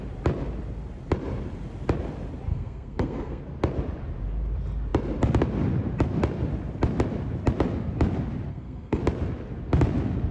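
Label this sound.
fireworks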